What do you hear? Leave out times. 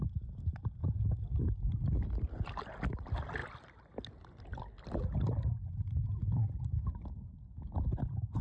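Seawater sloshing and gurgling around a small camera as it moves just under and through the surface, an uneven low rumble with small splashes and clicks.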